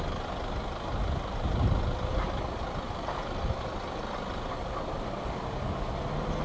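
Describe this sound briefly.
Toyota Fortuner 4x4 driving slowly over a rough dirt track, heard through a bonnet-mounted camera.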